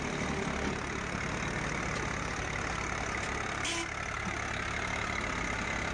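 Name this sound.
tractor engine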